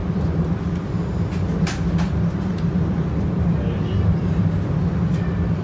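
Transilien suburban electric train running along the line, heard from inside the passenger carriage: a steady low rumble, with two short sharp clicks about one and a half seconds in.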